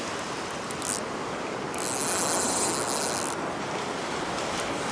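Surf breaking and washing up a sandy beach, with wind on the microphone; a brief higher hiss rises about two seconds in and fades a second and a half later.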